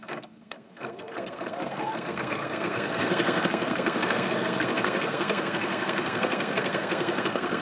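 Embroidery machine sewing the tack-down stitch that fastens appliqué fabric to the hooped stabilizer: a short rising whine as it speeds up about half a second in, then a steady, rapid stitching rhythm.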